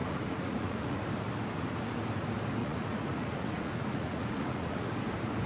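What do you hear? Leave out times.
Steady, even rush of water from a small mountain stream and waterfall.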